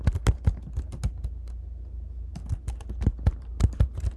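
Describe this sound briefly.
Typing on a computer keyboard: quick runs of key clicks in several bursts with brief pauses between them, over a steady low hum.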